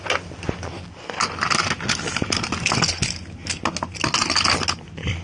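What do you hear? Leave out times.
Toy trains being pushed and knocked about on wooden track by hand.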